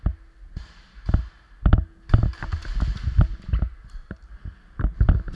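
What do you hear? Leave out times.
Camera shaking and knocking against its mount as the player runs, with footfalls.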